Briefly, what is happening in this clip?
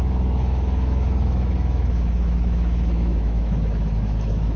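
Utility vehicle's engine running steadily as it drives, heard from inside the cab as a low drone.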